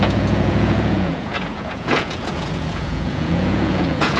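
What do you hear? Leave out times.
Engine of a lifted first-generation Jeep Grand Cherokee working under load as it crawls up a steep rock ledge, its pitch dipping and rising with the throttle.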